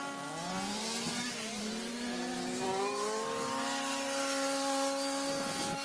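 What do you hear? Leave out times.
Motors of several radio-controlled model race cars on an ice track, their overlapping whines rising and falling in pitch as they speed up and slow through the turns.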